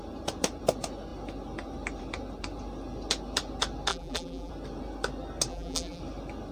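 Barber's hands striking the head during a head massage: a run of sharp slaps and snaps in loose bursts of three to five, over the steady low rumble of the moving train.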